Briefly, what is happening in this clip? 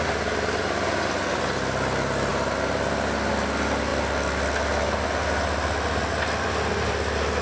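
Diesel engine of a wheeled forestry skidder running under load as it drives through deep mud, its engine note shifting up and down several times.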